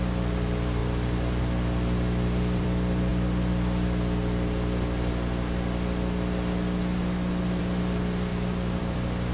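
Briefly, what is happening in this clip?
Steady electrical mains hum, one low buzzing tone with several overtones, over a faint even hiss.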